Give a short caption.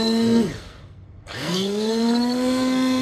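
Ryobi 450 W electric hand planer run with no load.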